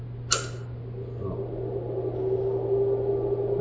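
A sharp click about half a second in, then a steady hum that grows louder: a Samsung NP270E5G laptop being switched on, its cooling fan starting up.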